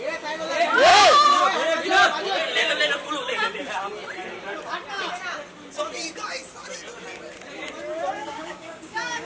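Overlapping voices of a crowd talking and calling out at once, loudest a second or two in.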